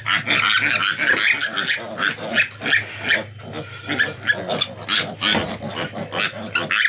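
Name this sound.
piglet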